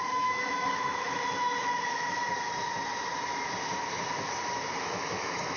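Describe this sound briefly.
Indian Railways MEMU electric multiple-unit train passing close by: the running noise of its wheels on the rails, with a steady whine that slowly drops in pitch.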